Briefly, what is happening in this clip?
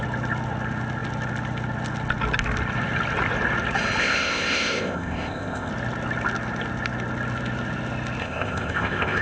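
Underwater sound on a scuba dive.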